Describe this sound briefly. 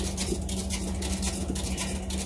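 Paint-pour spinner turning with a freshly poured piece on it.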